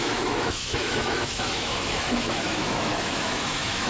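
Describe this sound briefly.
A coin-operated pressure washer's high-pressure water jet hissing as it blasts a snowplow blade and truck front, splashing onto the wet concrete as it washes off road salt and grime.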